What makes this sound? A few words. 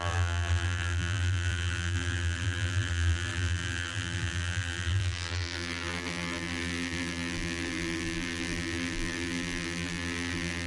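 jet ski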